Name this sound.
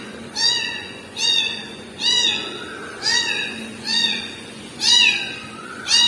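kitten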